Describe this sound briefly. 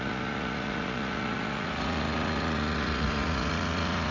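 Fimag generator's petrol engine running steadily and smoothly under the load of a bank of light bulbs, its governor holding the speed. The tone shifts abruptly a few times.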